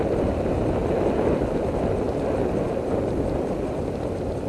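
Bicycle tyres rolling over a dirt road: a steady, rough crunching and rattling, with wind buffeting the helmet camera's microphone.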